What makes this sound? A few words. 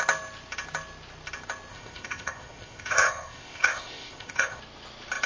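clicking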